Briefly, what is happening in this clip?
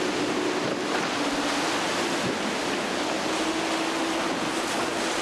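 Waves and surf washing against the shore, with wind on the microphone.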